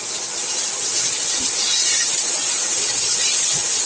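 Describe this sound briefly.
Food sizzling in a stainless steel frying pan as it is stirred with a silicone spatula, a steady hiss that grows slightly louder.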